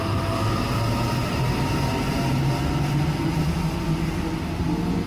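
Sydney Trains Waratah (A-set) double-deck electric train pulling away from the platform, its traction motors whining with tones that slowly rise in pitch as it accelerates, over the rumble of the wheels.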